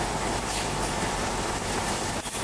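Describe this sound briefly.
CO2 laser cutting machine running through a cutting cycle on 1.1 mm ITO glass.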